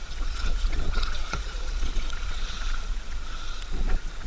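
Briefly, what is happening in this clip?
Kayak paddling: the paddle blades dipping and pulling through the water, with irregular splashes and drips coming off them.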